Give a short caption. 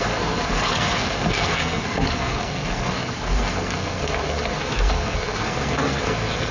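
Thick tteokbokki sauce bubbling and sizzling in a frying pan as it cooks down, with a silicone spatula stirring and now and then knocking against the pan.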